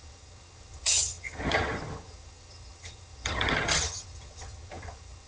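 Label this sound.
scissors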